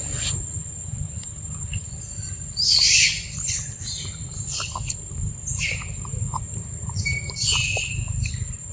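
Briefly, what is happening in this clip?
A macaque eating soft, ripe fruit close to the microphone: scattered wet smacks and chewing clicks, with a few louder slurping bursts. Under it runs a steady high insect drone.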